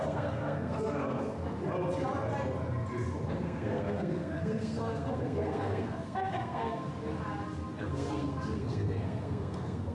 white stones cafe - White Stones Cafe - retracing Joe's footsteps around Portland
This was a destination I especially wanted to visit because fellow aporee comrade Joe Stevens made a recording here. I have a personal project that involves recording the sounds of Portland and I sought some guidance in this matter within Joe's catalogue of aporee uploads. I have added in some places of my own on this trip, but Joe's recordings have been a kind of compass, a starting point from which to enter into the sonic textures of the island. Joe was known to many in our community and sadly passed away last year... I like remembering him in the places where he went to make recordings and sitting in the same places where he went. I like to think that he also sat and drank coffee and listened to the tinny little speakers, the boomy acoustics, the traffic outside, the milk frother hissing, the change in the till at White Stones Cafe.
Portland, Dorset County, UK, 24 July 2015, 13:36